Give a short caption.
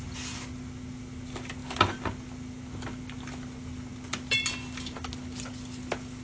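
Handling noises on a workbench while a laptop and its power cable are moved about.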